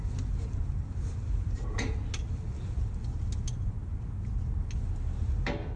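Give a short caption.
Semi truck's diesel engine running steadily at idle, heard up close beside its vertical exhaust stack and muffler.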